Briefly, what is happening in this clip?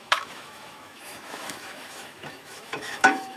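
Metal tools and engine parts clinking and scraping by hand, in short irregular clusters of clicks with pauses between; the engine is not running.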